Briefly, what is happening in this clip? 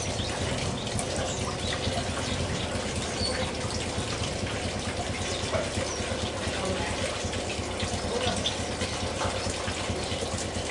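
Steady running water in an aviary pool, with small finches splashing as they bathe and scattered short, high chirps.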